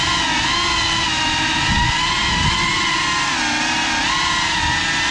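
Geprc Cinelog 35 cinewhoop drone's brushless motors and propellers whining in flight, a stack of pitches wavering up and down as the throttle changes, with a few low thuds about one and a half seconds in.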